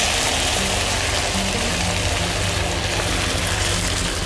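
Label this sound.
frying pan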